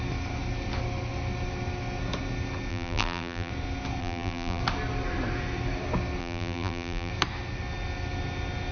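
A steady low machinery drone with a few thin humming tones, broken by about half a dozen sharp clicks as the fluorescent fixture's cover is pressed and snapped into place along the housing.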